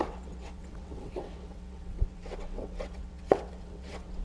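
Chef's knife dicing cucumber on a plastic cutting board: a few scattered, irregular taps of the blade on the board, the loudest about three and a half seconds in, over a faint steady low hum.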